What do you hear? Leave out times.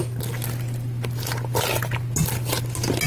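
Pink slime with large foam beads being squished and kneaded by hand in a stainless steel bowl: a run of irregular sticky clicks and pops, over a steady low hum.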